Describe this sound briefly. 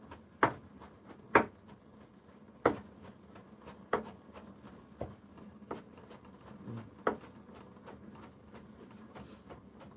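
Kitchen knife chopping onion on a wooden cutting board.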